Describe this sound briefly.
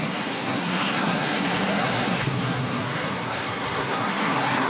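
Passing street traffic.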